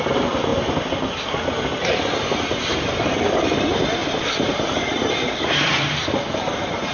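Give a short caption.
Victorian Railways NA-class 2-6-2 narrow-gauge steam tank locomotive hissing steam.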